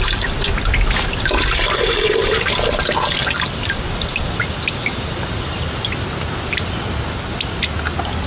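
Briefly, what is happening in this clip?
Fuel filter bowl being worked off a Ford 1910 diesel tractor engine: a couple of metal clunks.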